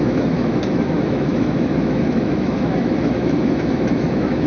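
Steady cabin noise inside an Airbus A320-214 in flight: its CFM56 turbofan engines and the air rushing past the fuselage make an even, deep hum, heard from a window seat beside the wing.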